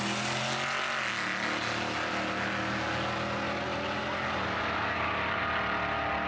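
Drag-racing cars, a Fox-body Ford Mustang and a Dodge Challenger, accelerating hard off the line, the engine note climbing in pitch and dropping at a gear shift about one and a half seconds in and again about four and a half seconds in. The sound loses its top end in the second half as the cars pull away.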